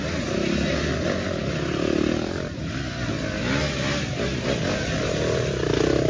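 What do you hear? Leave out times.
Dirt bike engine running hard, its pitch repeatedly rising and falling as the throttle is worked.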